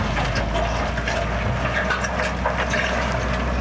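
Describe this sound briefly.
Wheel loader's diesel engine running steadily under load as its bucket pushes into loose gravel and rock, with crunching and crackling of stones throughout.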